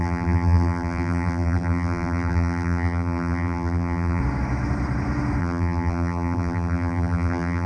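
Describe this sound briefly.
Heavy diesel engine idling steadily.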